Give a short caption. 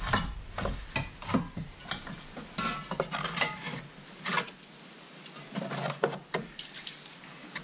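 Tools, parts and cans being handled on a cluttered workbench: irregular knocks, clatter and rubbing.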